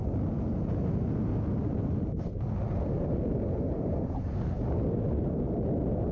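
Freefall wind blasting over a skydiver's camera microphone: a loud, steady low rumble of wind buffeting.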